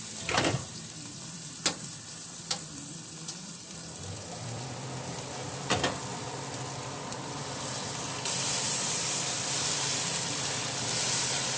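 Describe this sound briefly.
Ground beef sizzling as it fries in a nonstick skillet over a gas burner, the meat a partly frozen block being broken up. A utensil scrapes and taps against the pan as it is stirred.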